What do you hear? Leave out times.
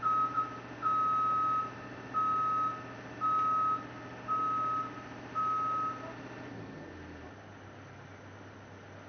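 Heavy construction machinery running steadily with a low engine hum.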